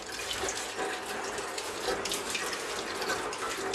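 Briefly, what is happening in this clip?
Kitchen tap water running over a chayote held in the stream and splashing into a stainless steel sink, steady throughout.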